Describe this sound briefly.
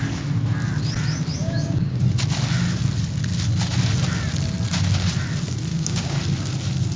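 Dry, gritty cement-and-sand lump crumbled between bare hands, with grit and small chunks falling onto the pile in crisp crunches and crackles.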